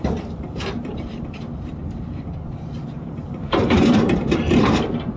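A couple of light knocks of footsteps on a wooden trailer deck, then about four seconds in, two loud scraping rattles in quick succession as a motorcycle is grabbed and shifted on the deck.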